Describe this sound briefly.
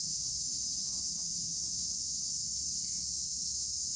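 Steady, loud, high-pitched droning of an insect chorus, unbroken throughout, over a low rumble.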